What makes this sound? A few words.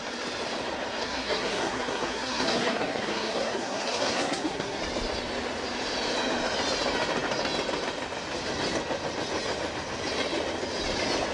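freight train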